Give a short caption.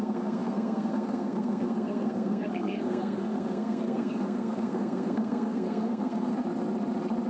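Krups Espresseria superautomatic espresso machine steaming milk through its automatic frothing wand: the pump runs with a loud, steady drone, which she likens to a drum beat, under the steam frothing the milk in a stainless pitcher.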